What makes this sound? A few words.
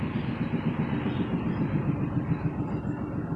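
vehicle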